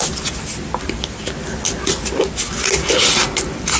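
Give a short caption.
Scissors snipping through thin paperboard, a few faint, irregular snips as the centre hole of a folded card circle is cut out.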